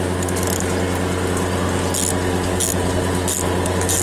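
Electric car-type fuel pump running with a steady hum while priming a Ford 3-cylinder diesel's fuel system. In the second half there are four short hissing spurts, about two-thirds of a second apart, as air and fuel are let out at the fuel filter's bleed screw.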